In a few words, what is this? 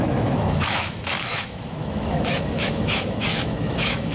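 hand tools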